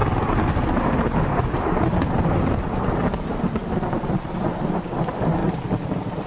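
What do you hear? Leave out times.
Thunder rumbling over steady rain: a few sharp crackles.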